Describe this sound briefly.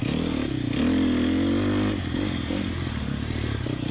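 Sherco SEF 300 Factory single-cylinder four-stroke enduro motorcycle engine being ridden, its note rising and falling with the throttle.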